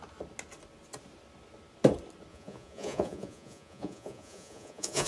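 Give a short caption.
Small metal parts of a Fiat 126 starter solenoid handled and set down on a cardboard-covered workbench: scattered light clicks and taps.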